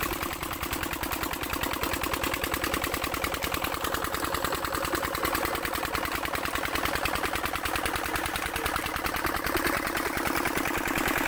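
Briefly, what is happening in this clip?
Engine driving an irrigation tubewell pump, running steadily with a rapid, even thudding beat.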